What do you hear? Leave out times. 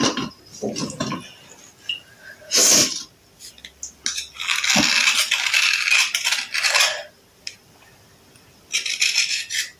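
A knife blade scraping the gritty white outer layer off a hard black bar, in repeated rasping strokes.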